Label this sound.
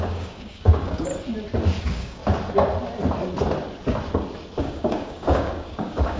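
footsteps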